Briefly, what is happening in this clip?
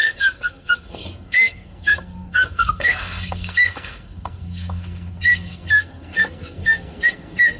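A bird singing: runs of short, sharp whistled chirps in repeated phrases.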